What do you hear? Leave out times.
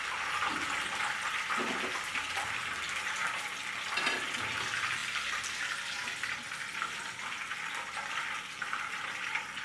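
Hot oil sizzling steadily around masala-coated chicken leg pieces frying in a pan, the pieces fried through. A few soft knocks of a plastic spatula come as the pieces are turned and lifted out.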